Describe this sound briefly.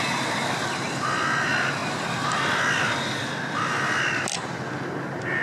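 1/8-scale Absima CR1.8 RC crawler driving over loose gravel: its electric drivetrain runs while the tyres crunch stones.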